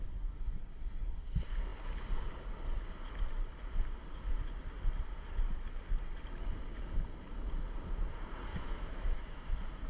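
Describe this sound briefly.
Ocean surf washing onto the beach, swelling now and then as waves break, with wind buffeting the microphone as a constant low, gusting rumble.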